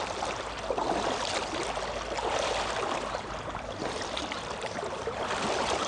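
Steady wash of moving water in a shallow river, with irregular louder swishes.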